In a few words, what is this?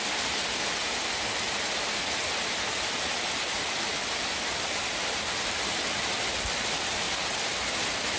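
rain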